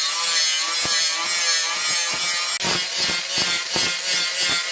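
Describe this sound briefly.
Electric angle grinder with a sanding disc grinding the steel blade of a cleaver, a harsh abrasive hiss over a motor whine that wavers in pitch as the disc is pressed into the metal. Scattered short knocks run through it.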